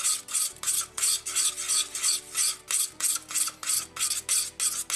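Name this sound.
spoon stirring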